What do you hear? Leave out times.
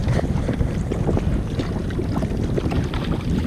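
Steady wind buffeting the microphone, a dense low rumble, with a few faint knocks.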